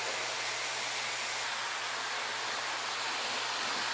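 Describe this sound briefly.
Lionel 2056 Hudson-type O gauge steam locomotive and passenger cars running on three-rail track: a steady rolling hiss from the motor and wheels over a low hum. The level dips and rises a few times as the train comes and goes past.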